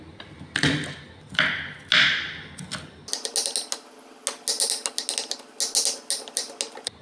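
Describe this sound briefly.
Kitchen prep sounds: a few separate knocks and clinks that ring briefly.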